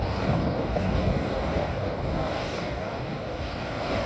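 Water rushing and splashing along the hull of a sailing yacht moving fast under sail, with wind buffeting the microphone in a steady low rumble.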